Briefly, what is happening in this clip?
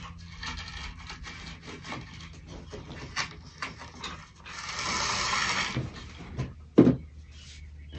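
Deco mesh being pulled off its roll and spread out on a cutting mat: soft rustling and scraping with scattered knocks on the table.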